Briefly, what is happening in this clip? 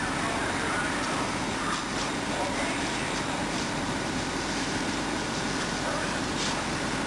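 Heavy truck engines running steadily, with indistinct voices over them.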